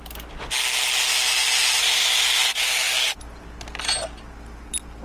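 Cordless ratchet running for about two and a half seconds as it backs a 10 mm bolt out of a high-pressure fuel pump housing. A few light metallic clicks follow near the end.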